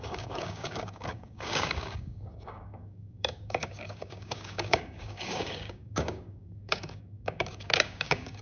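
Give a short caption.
AA lithium batteries being handled in the plastic battery compartment of a Google Nest Protect smoke alarm: irregular clicks, taps and small knocks of metal cells against plastic, with a few louder stretches of handling.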